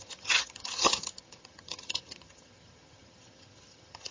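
Hockey trading cards and their pack wrapper being handled: two crinkling rustles in the first second or so, a few fainter ones after, then a few light ticks near the end.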